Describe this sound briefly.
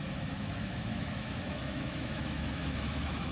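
Vehicle engine noise.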